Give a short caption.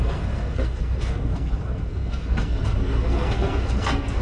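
Steady low outdoor rumble with a few faint clicks and taps scattered through it.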